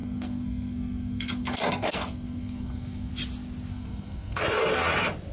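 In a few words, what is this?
power supply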